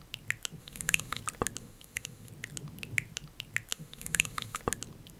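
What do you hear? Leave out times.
Hair being combed and handled close to the microphone: a dense, irregular run of crackles and rustles.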